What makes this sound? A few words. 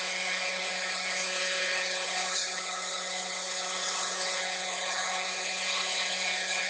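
orbital sander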